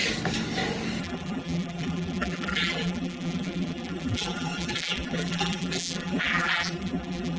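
A toddler eating with her fingers from a small bowl: a scatter of short wet clicks and smacks, the loudest coming between about four and six and a half seconds in, over a faint steady hum.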